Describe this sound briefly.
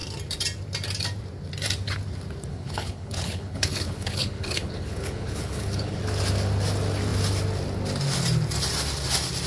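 Irregular small clicks, taps and scrapes of litter tongs working against a concrete drain gutter, with the rustle of a plastic bag and leaf debris as rubbish is picked out and dropped in, over a low steady hum.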